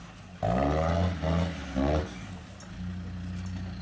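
Land Rover Discovery TD5's five-cylinder turbodiesel revved in three quick rising bursts while the truck climbs off-road, then running steadily at a lower, even note.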